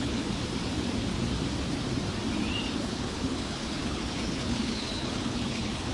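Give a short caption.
Outdoor evening ambience: a steady low rumble and hiss.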